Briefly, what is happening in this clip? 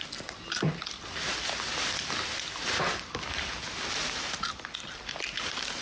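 Walnut kernels crackling and clicking: fingers rummage through the pieces in a small tin while they are chewed with crisp crunches, in scattered irregular clicks.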